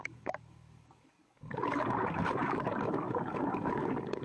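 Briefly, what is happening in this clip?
Scuba-style diver breathing through a hookah-system regulator underwater.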